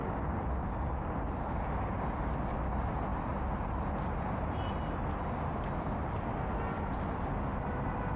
ул. Тимирязева, Челябинск, Челябинская обл., Россия - Chelyabinsk, evening, a small traffic of cars, passing people
the square in front of the drama theater, not far from the main square of the city.
Very few people on the street.
Уральский федеральный округ, Россия, 22 February 2020